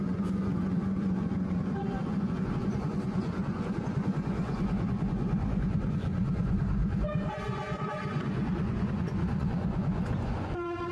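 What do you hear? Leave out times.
A heavy vehicle's engine runs.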